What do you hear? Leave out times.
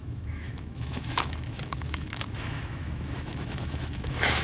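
Dry, gritty dirt and sand pouring from hands into a plastic tub.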